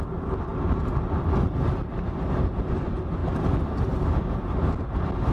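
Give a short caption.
A car driving, with a steady low rumble of road and engine noise that holds even throughout.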